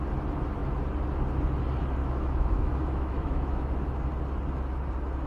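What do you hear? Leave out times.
Car engine and road noise heard inside the cabin as the car drives through town and slows almost to a stop: a steady low hum whose lowest pitch steps up and down a couple of times.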